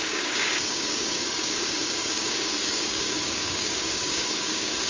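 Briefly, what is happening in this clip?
Onion and spice masala sizzling in oil in a pressure cooker pot.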